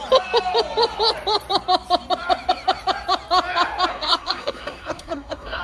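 A person laughing hard: a long run of rapid "ha-ha-ha" bursts, about five a second, that tails off near the end.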